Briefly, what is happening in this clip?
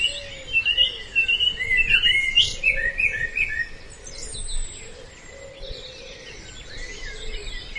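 Birds chirping and trilling in runs of quick repeated high notes, with short pauses between phrases.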